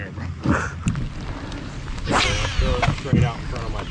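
Geese honking in a few harsh calls, the loudest a little after two seconds in. A sharp knock comes just after three seconds in.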